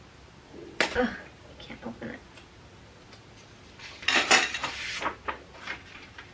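Handling noise from a rolled fabric bundle with a paper label band being moved and turned over: short clicks and crinkles, a cluster about half a second in and a longer, denser one around three and a half to four and a half seconds in.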